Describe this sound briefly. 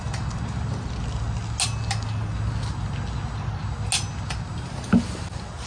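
Push-button piezo igniter on a propane torch, clicked with no gas connected.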